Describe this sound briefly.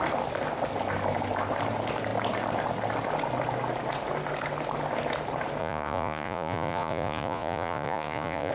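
Thick spicy fish curry bubbling at a steady boil in an open pot, a wash of small popping bubbles.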